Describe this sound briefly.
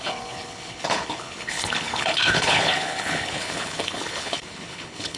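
Metal skimmer and ladle scraping and clinking against a large iron pot as cooked pieces are lifted out, with a few short ringing clinks of metal on metal.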